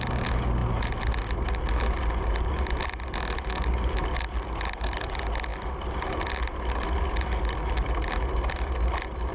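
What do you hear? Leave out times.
Wind buffeting a handlebar-mounted action camera's microphone as a bicycle rolls along a paved trail, with a heavy rumble and frequent small clicks and rattles from the bike and mount over the surface.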